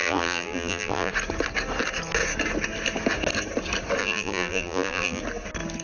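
Close-up eating sounds: chewing and wet mouth smacks as rice and curry are eaten by hand, with fingers mixing rice against a ceramic plate. A quick run of small clicks and smacks; the loudest comes a little under half a second in and another near two and a half seconds in.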